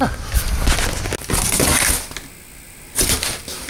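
Rustling and scattered clicks of things being handled, with a brief lull about two and a half seconds in before more rustling.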